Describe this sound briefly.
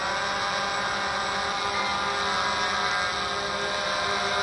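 Walkera QR X350 PRO quadcopter hovering: a steady buzzing whine from its four brushless motors and propellers, the pitch shifting slightly as the motor speeds adjust.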